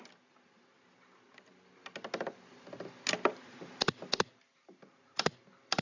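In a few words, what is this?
knocks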